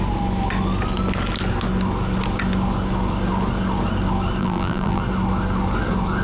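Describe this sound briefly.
Emergency vehicle siren, its pitch sliding up and down.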